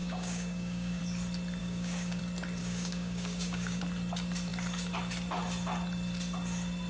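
Pug puppy nibbling at a hand-held carrot, with scattered small clicks and crunches, over a steady low hum.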